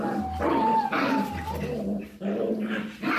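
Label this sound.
dog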